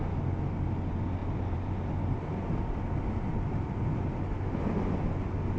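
Motorcycle engine running at a steady cruising speed, a constant low hum under a rushing haze of wind and road noise.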